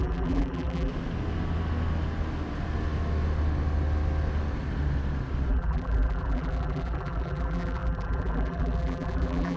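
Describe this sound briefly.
Motorcycle engine running on the move, its note rising and falling gently as the bike speeds up and eases off through the bends.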